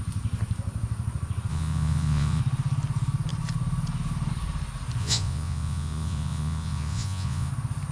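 A small engine running steadily, a low rumble with a fast, even pulse. There is one sharp click about five seconds in.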